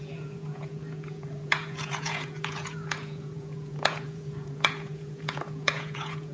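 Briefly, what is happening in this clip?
A table knife mixing shaving cream and glue in a glass baking dish: faint, irregular clicks and scrapes of the blade against the glass, over a steady low hum.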